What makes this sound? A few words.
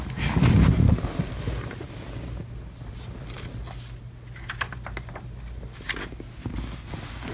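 handling noise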